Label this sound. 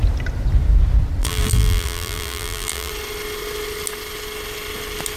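train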